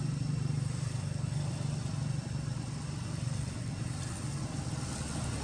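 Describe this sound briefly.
Steady low rumble of road traffic, swelling and easing a little as vehicles pass.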